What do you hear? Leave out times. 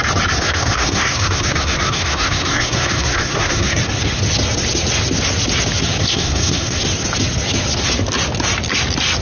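Sandpaper scratching steadily over a plastic headlight lens, sanding off old clear coat and surface oxidation.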